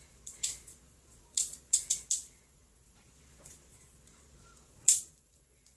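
Plastic wrapping being picked and peeled off a small plastic container by hand, with scattered sharp crinkles and snaps: one about a second in, a quick cluster around two seconds, and a louder one near the end.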